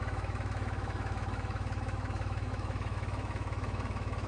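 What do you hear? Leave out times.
Tractor engine running steadily, spliced together in three pieces.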